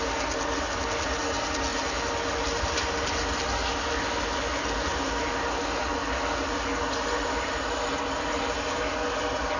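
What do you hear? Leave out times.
Experimental drone track: a dense, steady wall of noise with layered sustained tones and a fine clicking, ratchet-like mechanical texture.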